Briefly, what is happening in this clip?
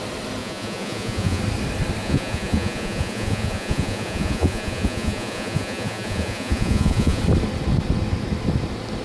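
The many fans of a running gaming PC, large 200 mm case fans among them, making a steady whooshing hum. A few short thumps stand out.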